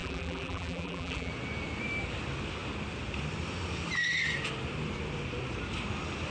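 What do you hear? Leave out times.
Steady low rumble of the chain ferry's engines and waiting vehicles idling.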